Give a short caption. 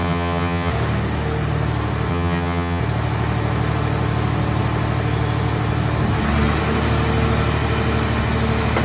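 Power unit of a mobile scrap car baler running steadily, driving its hydraulics.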